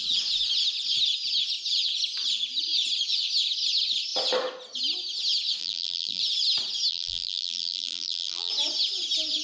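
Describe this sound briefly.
Many baby chicks peeping together in a dense, continuous high-pitched chorus.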